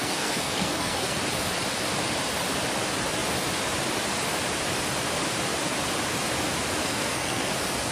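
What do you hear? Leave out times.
Waterfall rushing steadily: a dense, even noise of falling water that holds unchanged throughout.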